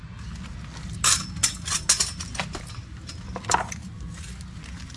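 Small metal parts clinking and clicking as screws and a ratchet screwdriver are handled, with a few sharp clicks clustered between about one and three and a half seconds in. A steady low rumble sits under it.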